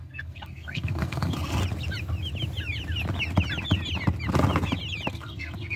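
A flock of young chickens peeping, many short, high chirps overlapping in quick succession, with a brief flurry of wings or rustling about four seconds in.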